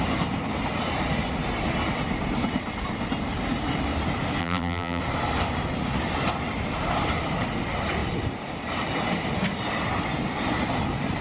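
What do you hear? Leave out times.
JR Freight container train passing close by.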